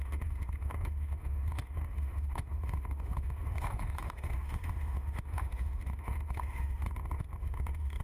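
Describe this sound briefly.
Wind buffeting the microphone of a handlebar-mounted camera on a mountain bike riding a dirt singletrack, a steady low rumble, with frequent clicks and rattles from the bike jolting over the rough trail.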